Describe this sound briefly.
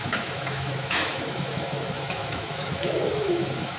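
Hot oil sizzling steadily around battered fritters deep-frying in a kadai, with several sharp clinks of a perforated metal skimmer against the pan as they are stirred and turned. They are being fried until they turn red and crisp.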